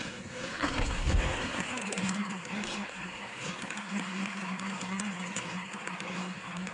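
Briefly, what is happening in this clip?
A cast with a baitcasting reel.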